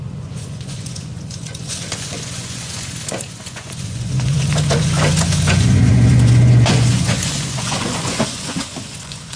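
Ford F250 pickup's engine running low, then revving up under load from about halfway as it drags a tree out by a cable, climbing to a peak and easing off near the end. Crackling and snapping of the tree and brush tearing loose run through it, with one sharp crack at the engine's peak.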